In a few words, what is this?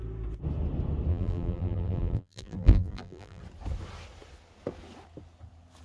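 car engine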